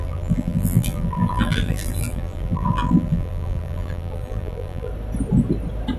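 Diesel engines of a JCB 3DX backhoe loader and a Mahindra tractor running steadily, with a cluster of clanks and a rush of falling soil about a half to two and a half seconds in as the backhoe works its load into the tractor trolley, and one more knock about five and a half seconds in.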